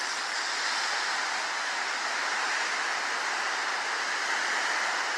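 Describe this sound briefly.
Ocean surf breaking over a rocky shoreline: a steady rush and wash of water with slow, gentle swells in loudness.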